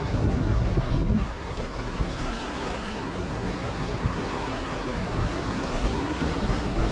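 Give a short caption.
River whitewater rushing as a steady, even noise, with wind buffeting the microphone in uneven low rumbles.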